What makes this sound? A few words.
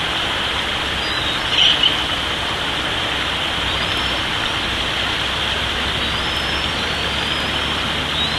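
bird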